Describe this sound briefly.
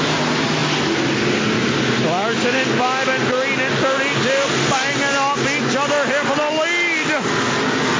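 A pack of dirt-track stock cars racing, several V8 engines revving up and down together as the cars go through the turns and past.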